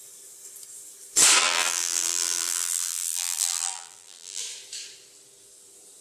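A single shot from a suppressed Crosman 2240 .22 CO2 pistol, with its pellet striking a water-filled plastic soda bottle, about one and a half seconds in. A hiss follows and fades over about two seconds, then a few shorter bursts of noise.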